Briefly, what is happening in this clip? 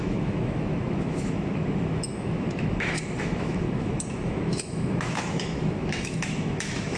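Hex keys and small metal tools clicking and clinking against a metal machine frame and table as bolts are fitted and tightened by hand, over a steady low hum.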